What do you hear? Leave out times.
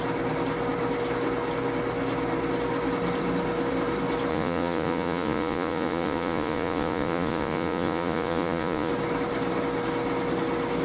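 Metal lathe running steadily under a turning cut, its motor and drive giving a constant whine with no change in speed.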